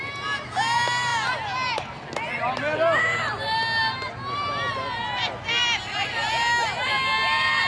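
High-pitched girls' voices of softball players chanting and cheering from the dugout, many overlapping drawn-out calls, with a few sharp clicks about one and a half seconds in.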